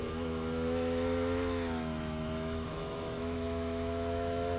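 Sport bike's engine heard from on board, running loud and steady through a corner. The note sags a little, breaks off briefly about three seconds in, then rises again.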